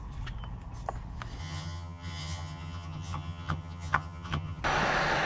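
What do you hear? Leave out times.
Light clicks and a brief squeak from a hand screwdriver driving screws into a PVC splash rail, over a low rumble.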